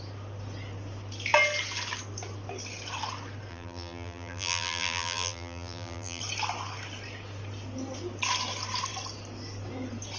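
Water poured from a plastic jug into a metal cooking pot, splashing in several separate spurts about every two seconds.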